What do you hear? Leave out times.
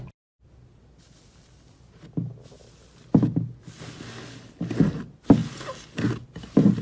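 Foam-bead slime squeezed and kneaded by hand in a glass bowl: a dense run of crackling, sticky pops.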